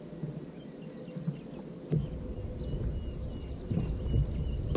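Small birds chirping and trilling repeatedly, with wind rumbling and buffeting the microphone from about two seconds in.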